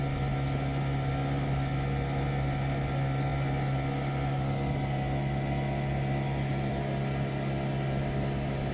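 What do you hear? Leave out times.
Small boat's motor running steadily underway, a constant low hum with overtones.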